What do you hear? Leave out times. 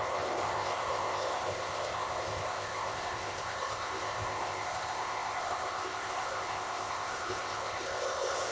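Sherline mini lathe running steadily, an even mechanical hum with several constant tones.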